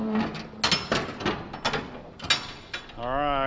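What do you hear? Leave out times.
Steel locking-bar handles and cam latches on a shipping container's doors being worked loose.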